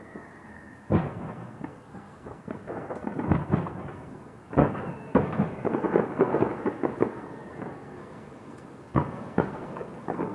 Montreuil, France - Sound of Fireworks on Bastille Day
Commemoration of the Bastille Day in Paris, 2016.
Sound of fireworks heard in Montreuil.
Zoom H4n
13 July, 23:59